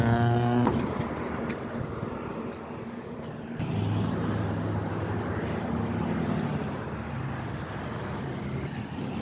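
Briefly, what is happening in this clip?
Street traffic: trucks and cars driving past, with the drone of diesel engines over tyre noise. The engine sound changes abruptly a few times.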